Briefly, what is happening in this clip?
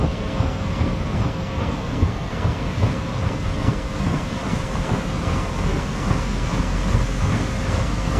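Steady rush of water pouring over a river weir, with a low gusty rumble of wind on the microphone.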